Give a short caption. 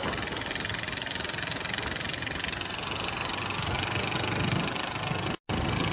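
A Bajaj Platina's single-cylinder engine on the move, its exhaust muffled by a homemade dB killer, under steady wind and road noise.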